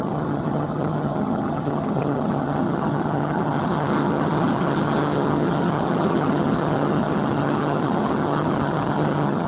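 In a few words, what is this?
ocean surf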